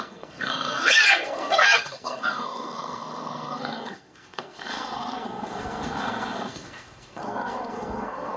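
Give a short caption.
Shiba Inu puppies play-fighting, growling and yapping at each other.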